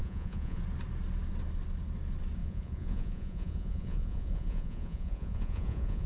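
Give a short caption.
Chevrolet square-body short-bed pickup driving slowly, heard from inside the cab: its engine and drivetrain make a steady low rumble.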